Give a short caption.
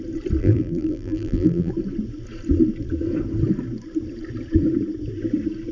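Muffled water sound picked up by a camera held underwater.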